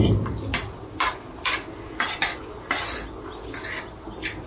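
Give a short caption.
A metal fork clinking and scraping against a plate as instant noodles are gathered up.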